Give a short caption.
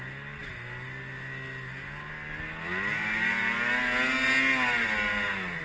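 2007 Ski-Doo MX Z 600 X-RS snowmobile's two-stroke twin engine revving up and dropping back again and again under throttle, settling to a low steady run between blips.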